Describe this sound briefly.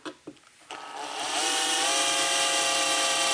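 Electric drill boring a hole in a metal amplifier chassis: a few light clicks.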